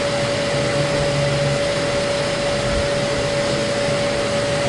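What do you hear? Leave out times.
Dust-extraction vacuum running steadily with a whine, drawing through a hose on a hand sanding block, while sandpaper rubs back and forth over body filler.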